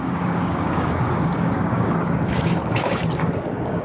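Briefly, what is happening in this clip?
Water sloshing and rushing close by.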